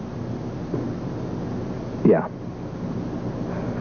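Steady background hiss under a pause in the dialogue, broken by a single short spoken "Yeah" a little past two seconds in.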